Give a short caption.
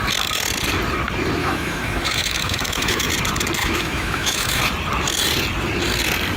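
Knife blade slicing thin shavings from a green-wood spoon bowl: a series of short, faint scraping cuts at irregular intervals.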